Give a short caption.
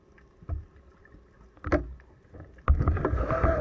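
Muffled underwater sound picked up by a camera on a speargun: water rushing past in bursts, with a few sharp clicks and knocks.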